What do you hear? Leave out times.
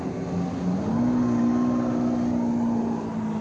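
Jet ski engines running and revving, their pitch climbing, holding and falling off several times as the throttle is worked.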